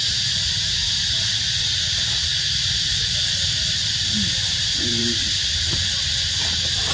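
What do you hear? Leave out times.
Steady, high-pitched drone of an insect chorus that never lets up, with a few faint taps and rustles.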